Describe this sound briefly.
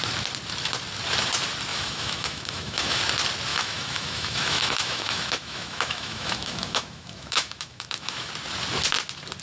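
Open campfire of twigs and dry grass crackling, with many sharp, irregular snaps over a steady rush of flame.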